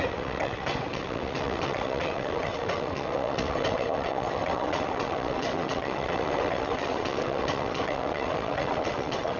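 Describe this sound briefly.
Passenger train coaches rolling past, their wheels clicking steadily over the rail joints in a continuous clickety-clack.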